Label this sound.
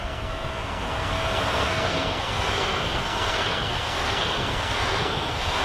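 train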